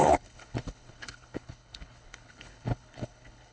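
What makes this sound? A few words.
desoldering tool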